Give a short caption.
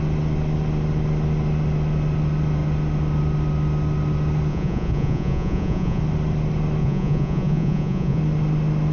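Bell 47 helicopter running on the ground, its piston engine and main rotor turning at a steady speed: a loud, even drone with a strong low hum.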